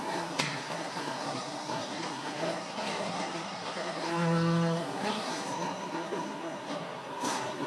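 DMG Mori CTX 310 CNC lathe running under flood coolant, its spindle turning the part while a drill in the turret cuts, with a steady whine over the coolant spray. About halfway through a louder low hum comes in for about a second, and there are a few sharp clicks.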